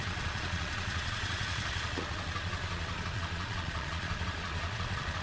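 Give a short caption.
A 1999 Ford F-350's 7.3-litre Power Stroke turbo-diesel V8 idling steadily, heard from inside the cab.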